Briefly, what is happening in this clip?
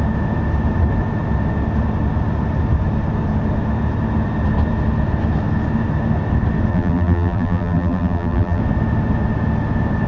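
Running sound of a Shigaraki Kohgen Railway SKR310-series diesel railcar (SKR311) under way, heard from on board: a steady rumble of engine and wheels on rail, with a steady high whine over it.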